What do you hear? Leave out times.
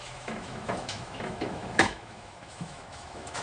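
Workshop handling sounds: a few sharp clicks and knocks as a MIG welding gun and its cable are picked up and moved by a gloved hand.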